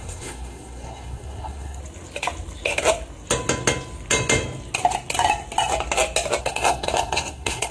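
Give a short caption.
A metal fork scraping and clinking inside a tin can as canned corned beef is dug out into a pot.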